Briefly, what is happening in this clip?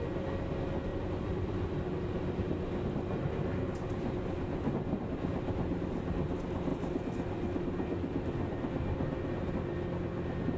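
Tokyu 8500 series electric train running at speed, heard from inside a motor car: steady wheel-on-rail rumble under the hum of the traction motors.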